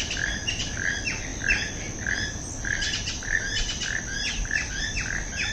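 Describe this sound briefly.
Keel-billed toucans calling.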